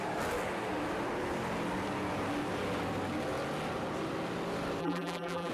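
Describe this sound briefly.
Several Hobby stock race cars running laps on a dirt oval. Their engines overlap, each rising and falling in pitch as they accelerate and lift through the turns, with no break.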